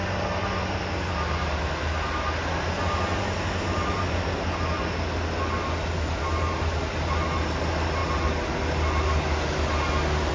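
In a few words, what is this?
truck engine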